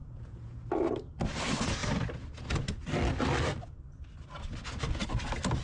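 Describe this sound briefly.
Cardboard box being opened by hand: flaps and packaging rubbing and scraping against each other in several short bursts.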